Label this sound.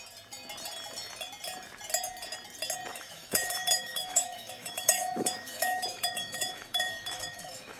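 cowbell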